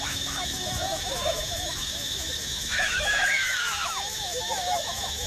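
High-pitched voices squealing and chattering, with one louder, wavering squeal about three seconds in, over a steady high insect buzz.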